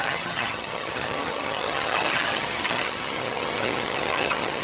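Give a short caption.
Street roadworks: heavy diesel machinery running.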